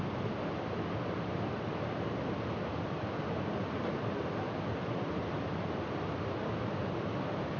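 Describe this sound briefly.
Steady rush of water at an unchanging level, with no distinct events.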